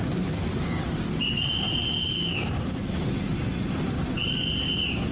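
A group of motorcycles idling together on a starting grid, a dense, steady low rumble. Over it a whistle is blown twice: a long blast of about a second, then a shorter one about three seconds later.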